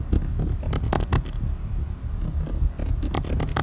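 Keystrokes on a computer keyboard, typed in quick bursts with short pauses between them, over a low steady background rumble.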